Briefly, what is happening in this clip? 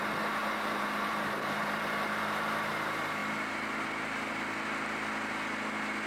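Yamaha 25 hp four-stroke outboard motor running steadily with the boat under way, over a rush of water and wind.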